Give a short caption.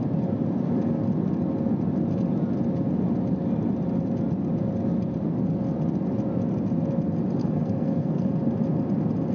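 Steady jet engine and airflow noise inside the cabin of an Airbus A320 climbing out after takeoff: an even, unbroken hum with a few held tones running through it.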